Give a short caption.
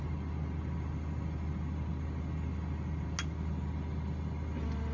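A 25-ton excavator's diesel engine running with a steady low drone, while a faint higher tone comes and goes.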